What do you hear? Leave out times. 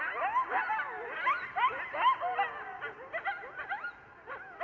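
A group of coyotes in a group howl: many voices overlapping in quick yips and wavering howls that slide up and down in pitch, echoing.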